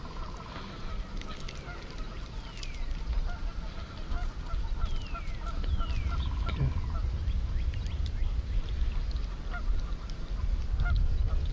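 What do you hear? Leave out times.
Birds calling outdoors.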